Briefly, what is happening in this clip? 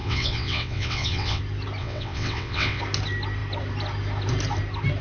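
Chinese dwarf quail (king quail) giving quick high chirping calls in several short bursts, with clicks and rustling as they move through the straw bedding, over a steady low hum.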